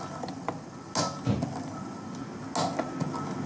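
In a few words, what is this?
scooter belt drive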